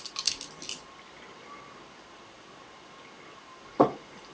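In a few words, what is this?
fly tying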